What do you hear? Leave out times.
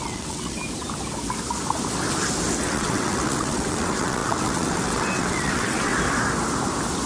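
Open rice-paddy ambience.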